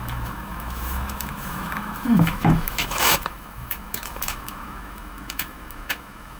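Plastic containers handled on a tabletop. A thin pour of liquid stone-powder casting mix fades out at the start. About two and a half seconds in comes a sharp knock as a plastic tub is set down, with rustling around it and scattered small clicks after.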